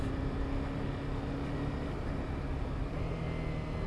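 Honda sport motorcycle's engine running while riding, heard under steady wind rush on the helmet-level microphone. The engine note drops lower about halfway through.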